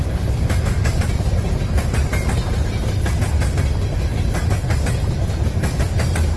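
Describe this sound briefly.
Empty potash covered hopper cars of a freight train rolling by, steel wheels clicking over rail joints above a heavy low rumble.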